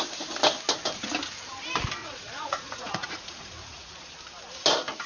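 Leafy greens sizzling in a carbon-steel wok over a gas burner, a metal spatula scraping and clanking against the pan as they are stir-fried. The strikes bunch up about half a second in and again near the end.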